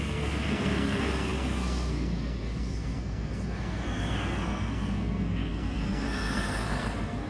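Grand Central Class 180 diesel multiple unit moving past along the platform: a steady low engine drone under the rumble of wheels on the rails, easing slightly near the end.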